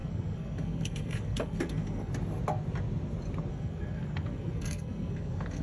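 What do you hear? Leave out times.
Scattered light metallic clicks and clinks from an EGR valve actuator and its fittings being handled and worked into place by hand, over a steady low background hum.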